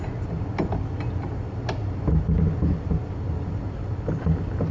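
Scattered light clicks and knocks, one every second or so, of metal parts being handled: a flash hider being tightened back onto the threaded muzzle of an airsoft rifle with a flash-hider tool.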